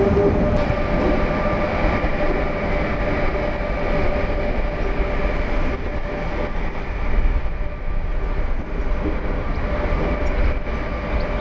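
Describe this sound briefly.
Railway locomotives at low speed: a DB Class 152 electric running light, with a steady whine over a heavy low rumble.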